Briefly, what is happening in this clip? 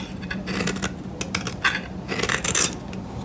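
Snap-off utility knife blade shaving and carving an old bar of Svoboda-factory soap, in a series of crisp scraping strokes with short pauses between them as flakes and curls come off.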